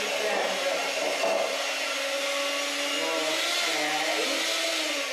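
Electric hand mixer running steadily with its beaters in a bowl, whisking a batter, then winding down at the very end.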